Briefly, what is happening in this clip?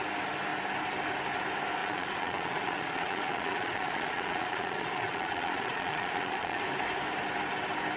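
Hightex flatbed single-needle lockstitch sewing machine, with wheel and needle feed and a driven roller presser foot, stitching through leather at a steady run.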